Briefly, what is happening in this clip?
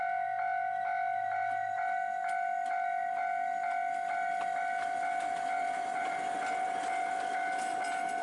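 Level-crossing warning bell ringing over and over without a break while an Alishan Forest Railway diesel-hauled train passes.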